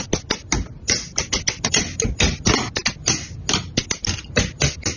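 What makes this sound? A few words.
hobby nippers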